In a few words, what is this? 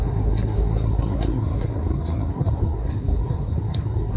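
turn signal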